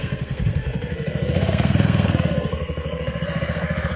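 Motorcycle engine running at low revs as the bike rides slowly up, a steady rapid pulsing from the exhaust; the revs rise a little in the middle and then ease off.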